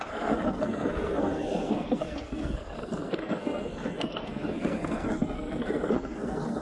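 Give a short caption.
E-mountain bike riding fast down a leaf-covered dirt trail: knobby tyres rolling and rattling over leaves, roots and bumps, with wind rushing on the camera microphone.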